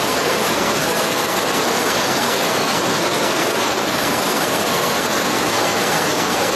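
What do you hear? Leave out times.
Tall mountain waterfall plunging down a rock cliff: a steady, unbroken rush of falling water.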